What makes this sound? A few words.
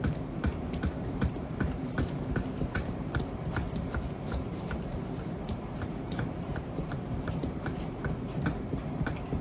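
hammer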